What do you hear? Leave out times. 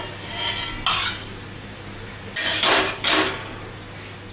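Spatula scraping and knocking against a metal kadai and a stainless steel bowl as cooked food is scooped out and served: a run of separate scrapes and clinks.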